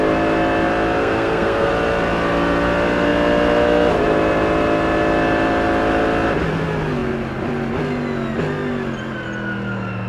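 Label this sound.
race car engine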